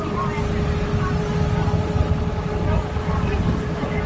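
School bus driving, heard from inside the cabin: a steady low engine and road rumble with a thin steady whine above it.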